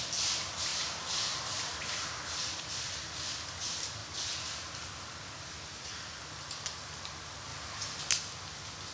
Negast forest, Scheune, Rügen - Deer in the woods
Shy deer is approaching the microphone, but then alerted, mostly very quiet recording BUT 0db peak at 25 - 40sec - BE AWARE
Overnightrecording with Zoom F4 - diy SASS with 2 PUI5024 omni condenser mics